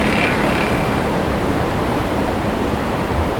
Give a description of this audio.
In the dock, sound of the waves, Zoom H2n MS +XY